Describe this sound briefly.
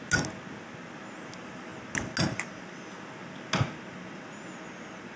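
About five sharp, separate clicks at uneven intervals over a faint steady hiss; the first two are the loudest.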